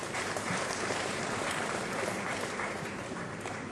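Audience applauding: a steady patter of many hands clapping that fills out in the first second and slowly thins toward the end.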